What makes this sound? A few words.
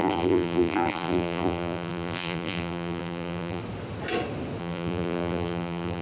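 pan utensil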